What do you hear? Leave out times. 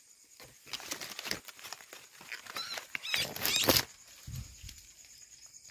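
Leaves and twigs rustling and crackling as a small roosting bird is grabbed by hand.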